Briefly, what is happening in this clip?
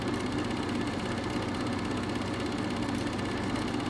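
An 8mm film projector running: a steady, unchanging mechanical hum with no other events.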